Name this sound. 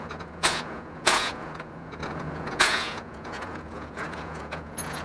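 impact wrench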